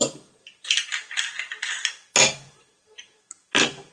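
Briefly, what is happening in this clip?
Hard plastic parts of a wire-spool hub being handled, taken apart and set down on a board: irregular clicks, knocks and clatter.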